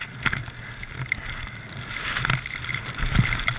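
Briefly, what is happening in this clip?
Skis swishing continuously through deep powder snow, broken by scattered sharp knocks and clicks.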